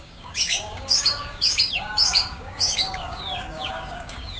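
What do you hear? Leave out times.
Chickens clucking, with many short, high, falling chirps repeating quickly.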